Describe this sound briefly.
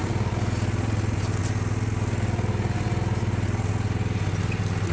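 Diggit EM15 mini excavator's engine running steadily, with scattered cracks and clatter over it.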